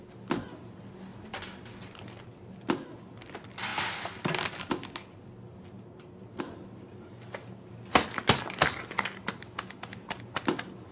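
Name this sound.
plastic tubes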